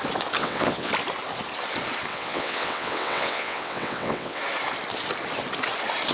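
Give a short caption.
Strong wind buffeting the microphone, with choppy water splashing and slapping against a Mako6 surfski's hull as it runs downwind through whitecaps, in an irregular stream of sharp splashes.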